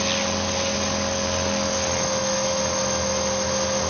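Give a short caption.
Align T-Rex 500 RC helicopter heard from its onboard camera in fast forward flight: a steady motor and drivetrain whine over rotor hum and wind rush, holding an even pitch.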